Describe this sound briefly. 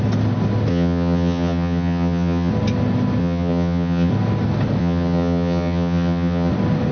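Steady cabin noise inside a Boeing 767-300 taxiing on its twin engines at idle: an even low rumble with a steady mid-pitched whine over it.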